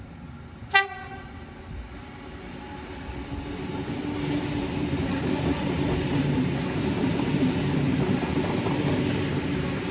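Sydney Trains double-deck electric train giving one short horn toot about half a second in. Its rumble and wheel noise on the rails then build up as it comes close and passes.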